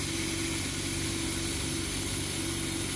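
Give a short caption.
CO2 laser cutting machine running a cutting pass on 18 mm plywood: a steady machine hum and hiss.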